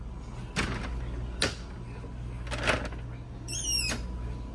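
Wooden cabinet doors being pulled and pushed shut over the motorhome's bunk beds: a handful of separate knocks and clicks, with a short high squeak about three and a half seconds in, over a steady low hum.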